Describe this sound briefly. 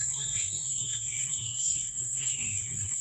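Insects droning steadily at one high pitch, with short bird chirps scattered through and a low steady hum underneath.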